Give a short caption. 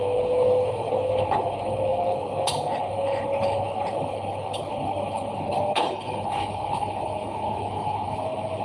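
Italclean Liberty 200 dry-cleaning machine running.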